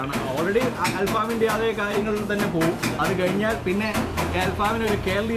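Men talking over one another in conversation.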